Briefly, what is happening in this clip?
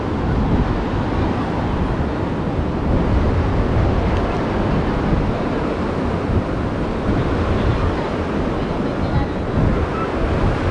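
Surf washing onto the shore, a steady rush of waves, with wind buffeting the microphone and the chatter of a crowded beach behind it.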